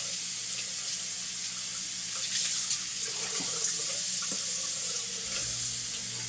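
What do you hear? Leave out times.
Bathroom sink faucet running steadily into the basin.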